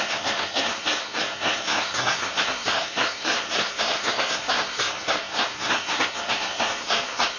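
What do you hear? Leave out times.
Double-headed steam locomotives, an NSWGR 36 class 4-6-0 and a 59 class 2-8-2, working hard up a steep grade.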